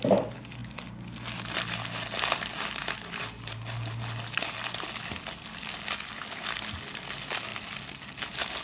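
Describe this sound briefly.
Plastic bubble wrap and paper wrapping crinkling and rustling in irregular crackles as an action figure is pulled out and unwrapped by gloved hands.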